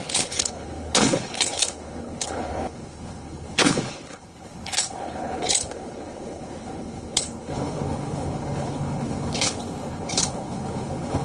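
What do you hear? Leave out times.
Shotgun fire.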